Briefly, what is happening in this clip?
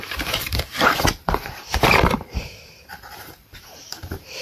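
Cardboard box and a fabric knee brace being handled: a string of short rustles and scrapes.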